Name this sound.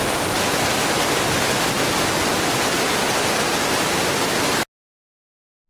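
spillway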